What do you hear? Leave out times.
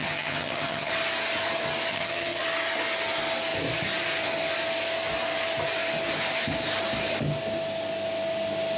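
Canister vacuum cleaner running steadily with a constant whine, its hose nozzle working over a fabric armchair's upholstery.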